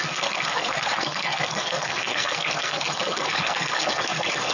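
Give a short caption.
Water of a shallow, rocky stream trickling steadily: an even, unbroken rush of water with no pauses.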